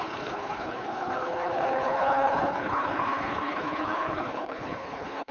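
Dacia Duster's engine pulling as the SUV drives past, its note rising over a few seconds and loudest about two seconds in, then fading as the car moves away.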